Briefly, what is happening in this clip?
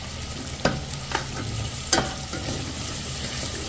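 A steel skimmer ladle stirring and scraping through frying masala in a steel pot.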